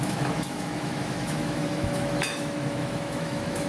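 Spoons and forks clinking against ceramic dinner plates while people eat, a few separate clinks over a steady background hum.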